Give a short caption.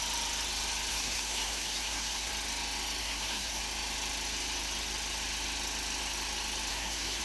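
High-pressure drain jetter running steadily: its engine-driven pump drones on without a break while water jets through the hose into the drain, with a strong hiss and a steady high whine over it.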